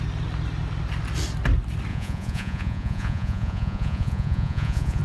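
Porsche Cayenne engine idling, a steady low rumble, with one sharp knock about one and a half seconds in.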